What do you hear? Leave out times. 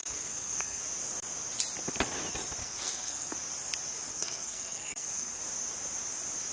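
Steady high-pitched drone of forest insects, with a few faint chirps and scattered twig clicks.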